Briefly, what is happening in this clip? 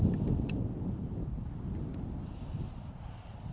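Wind buffeting the microphone: an uneven low rumble that swells and drops in gusts, with a couple of faint ticks.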